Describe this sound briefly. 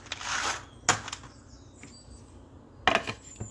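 A run of clicks and clinks.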